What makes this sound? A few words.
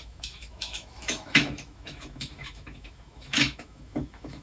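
hand tools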